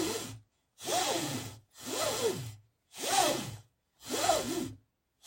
Sound effects > Objects / House appliances
Rope - Shearing
A rope making a shearing noise. * No background noise. * No reverb nor echo. * Clean sound, close range. Recorded with Iphone or Thomann micro t.bone SC 420.
sheriff, pulled, lasso, cord, pull, cowboy, movement, drawn, ropes, push, handsaw, line, rush, rigging, hang, nautical, western, draw, cordage, net, pulling, boat, shear, shearing, fisherman, string, whoosh, saw, pushing, rope